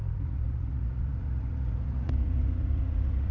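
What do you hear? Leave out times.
Takeuchi TB235-2 mini excavator's diesel engine running steadily.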